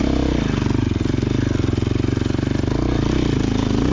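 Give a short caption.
Enduro dirt bike engine running under load on a rocky trail, its pitch rising and falling as the throttle is worked.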